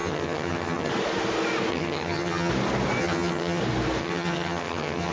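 Small waves washing onto a sandy beach, with a steady low engine hum underneath.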